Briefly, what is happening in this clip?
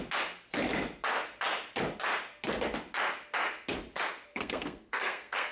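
Group of men stomping their feet and clapping their hands in a marching step routine.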